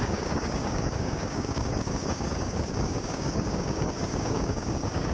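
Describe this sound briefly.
Heavy wind buffeting on the microphone of a motorcycle moving at road speed, with the bike's engine running steadily underneath. The engine's pitch drifts gently up and down.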